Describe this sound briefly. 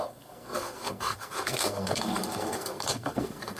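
Fabric rubbing and brushing close against the microphone, with scattered handling noises and a few sharp clicks.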